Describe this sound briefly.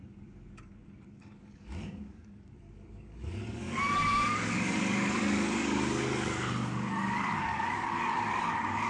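1986 Buick Regal's rear tires screeching in one long, continuous squeal as the car spins donuts.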